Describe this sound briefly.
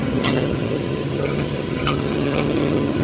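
Square tube machine running steadily with a motor hum and whine.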